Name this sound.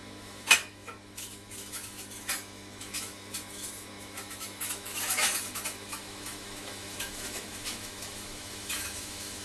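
welder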